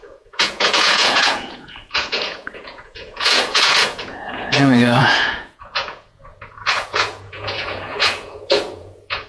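Clothes dryer's coiled wire heating element and its snap-on keepers being handled and fitted into a sheet-metal heater pan: short, irregular metal rattles, scrapes and clicks. There is a brief murmured voice about four and a half seconds in.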